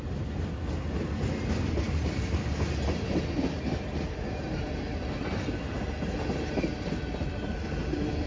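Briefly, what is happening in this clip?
Freight train cars (covered hoppers and tank cars) rolling past close by.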